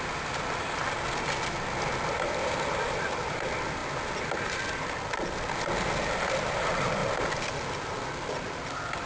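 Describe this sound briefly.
Steady rushing noise on the microphone of a camera carried aloft under a high-altitude balloon, fading gradually as it climbs away from the ground.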